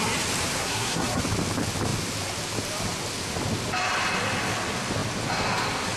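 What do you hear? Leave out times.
Track bikes riding past on the wooden velodrome boards: a continuous rumbling whoosh of tyres on wood that swells as riders and a bunch go by, echoing in a large hall. Voices call out briefly a few times.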